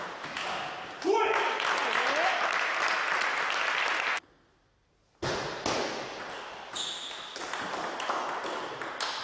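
Table tennis rally: the ball cracks sharply off the bats and bounces on the table at an irregular pace. Loud voices rise over it about a second in. The sound cuts off abruptly about four seconds in, and a new run of ball clicks starts a second later.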